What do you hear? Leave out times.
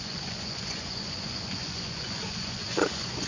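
Long-tailed macaques giving short, soft squeaking calls now and then, each rising or falling briefly, over a steady high drone of insects.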